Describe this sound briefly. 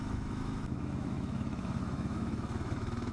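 2022 Kawasaki KLR 650's single-cylinder engine running steadily while the bike is ridden.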